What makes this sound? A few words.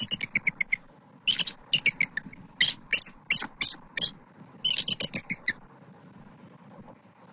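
bald eagle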